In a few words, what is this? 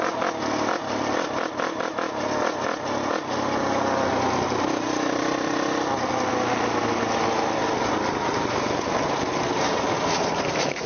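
ATV engine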